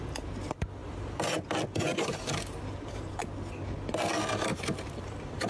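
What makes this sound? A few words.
frost scraping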